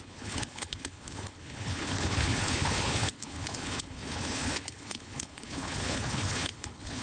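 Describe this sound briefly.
Maple sap at a rolling boil in a large flat pan on a homemade wood-fired evaporator: a rain-like bubbling and spattering.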